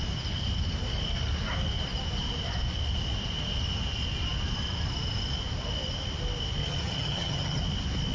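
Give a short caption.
Wind buffeting the microphone in a steady low rumble, with crickets trilling in one continuous high tone.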